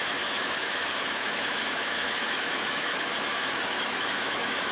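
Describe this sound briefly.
John Deere 5320 tractor's diesel engine running steadily under load, driving a PTO-driven John Deere 270 disc mower whose spinning discs and cutterbar gears add a steady mechanical whir as it cuts grass hay.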